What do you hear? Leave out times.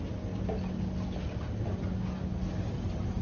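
Inside an SMRT Kawasaki C151 metro train fitted with permanent-magnet (PMSM) traction motors: a steady low rumble with a hum held on one low pitch.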